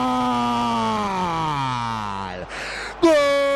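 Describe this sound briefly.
Radio football commentator's drawn-out goal cry for an equaliser.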